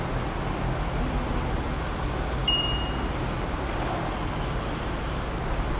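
Steady background noise with a low hum, and a brief high-pitched tone about two and a half seconds in.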